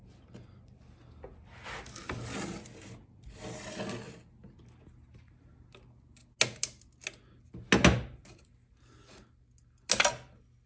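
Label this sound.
glass cutter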